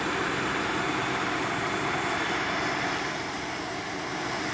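LS XR4140 tractor's diesel engine running steadily at an even speed during a manual regeneration of its exhaust particulate filter.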